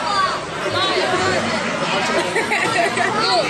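Indistinct chatter of many voices talking at once in a busy restaurant dining room.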